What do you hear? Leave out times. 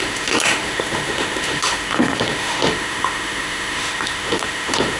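Bathwater splashing and dripping as a baby plays in a small tub.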